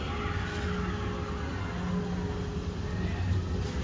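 Steady low rumble of amusement-ride vehicles running on track in an enclosed ride building, with a faint steady hum and a few faint sliding tones early on.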